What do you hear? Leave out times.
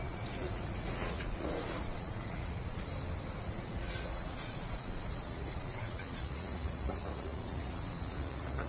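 Steady, high-pitched chorus of insects droning without a break, over a low rumble.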